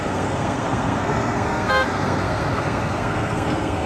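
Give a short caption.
Caterpillar hydraulic excavator's diesel engine running steadily as it digs earth and loads a dump truck.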